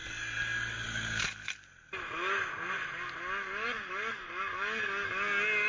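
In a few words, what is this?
snowmobile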